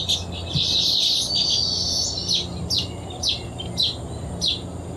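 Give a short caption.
Weaver birds chattering and singing.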